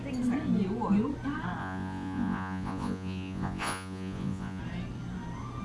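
Small ceramic condiment dishes and a spoon clinking: one sharp clink at the very start and another, ringing briefly, about three and a half seconds in, with quiet talk in between.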